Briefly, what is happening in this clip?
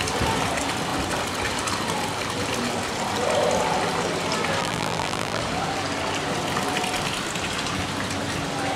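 Steady splashing and trickling of water pouring into indoor fish pools, with faint voices in the background.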